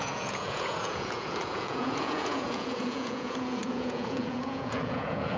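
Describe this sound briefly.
Jet noise from a low flypast of a Boeing 737 airliner escorted by F-16 fighter jets: a steady rushing din. Scattered hand claps through the first two-thirds, and voices.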